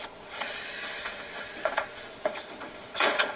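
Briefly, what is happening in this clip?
Scattered light clicks and knocks in a small room.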